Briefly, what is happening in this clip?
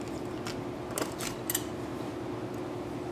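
Light metallic clicks of a circular sock machine's latch needles being lifted one by one in the cylinder slots, scattered and irregular.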